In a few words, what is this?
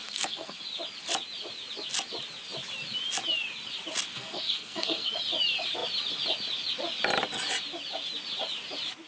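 chicks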